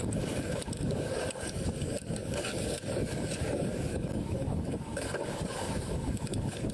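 Motorized outrigger boat's engine running steadily, mixed with strong wind buffeting the microphone and waves splashing against the hull.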